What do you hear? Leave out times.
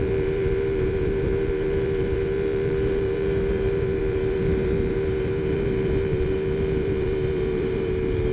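Taotao Zummer 50cc four-stroke scooter engine, fitted with a pod filter on the carburetor, running at a steady high speed while cruising, a loud constant drone at one unchanging pitch. Wind rushes on the microphone underneath.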